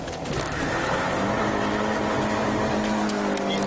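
Rally car's engine heard from inside the cabin, pulling out of a right turn, its note settling into a steady hum from about a second in, over tyre and road noise.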